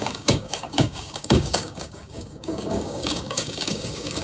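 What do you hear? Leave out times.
Hand work with a caulking gun and old paper wallpaper being glued back to the wall.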